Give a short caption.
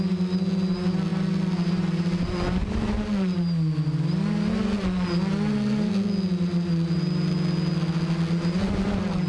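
FPV quadcopter's electric motors and propellers buzzing steadily, heard from its onboard camera.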